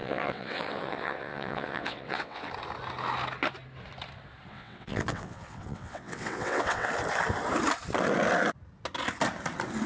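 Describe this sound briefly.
Skateboard wheels rolling on concrete, broken by sharp clacks and knocks of boards hitting the ground, stairs and a ledge, over several short clips.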